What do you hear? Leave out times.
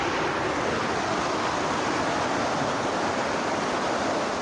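Steady rushing of a fast mountain stream over rocks, a loud even hiss of water.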